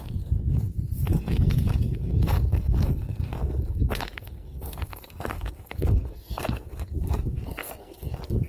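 Footsteps crunching over loose stones at an uneven walking pace, over a low, fluctuating rumble.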